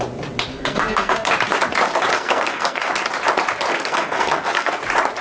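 Audience applauding: many hands clapping in a dense, irregular patter that breaks out suddenly.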